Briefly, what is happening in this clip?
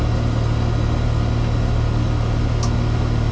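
Outdoor air-conditioning condenser running: a steady compressor and fan hum at one even pitch, with scattered light clicks from handling the wiring in the open electrical panel.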